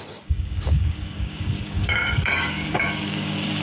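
Potato peels with tomatoes sizzling in a pan as they cook down, with a few metal clinks against the pan about two to three seconds in, over a steady low hum.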